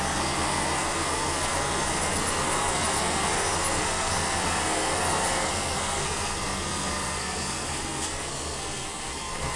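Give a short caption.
Tatra 813's air-cooled V12 diesel and drivetrain running under way, heard loud from inside the cab.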